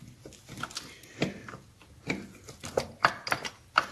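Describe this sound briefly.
Metal gears and shafts of a Triumph four-speed gearbox clicking and clinking as the gear cluster is worked by hand into the casing.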